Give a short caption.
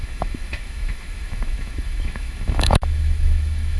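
Footsteps and occasional clicks on a paved street under a constant low rumble of wind and handling noise on an action camera's microphone.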